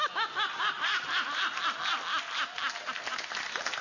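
Audience laughing in quick rhythmic bursts, with applause building underneath and clapping filling the second half.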